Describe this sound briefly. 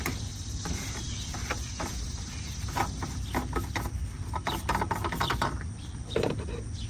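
Plastic screw cap of a Porsche Macan's coolant expansion tank being twisted by hand, giving scattered light clicks and ratcheting.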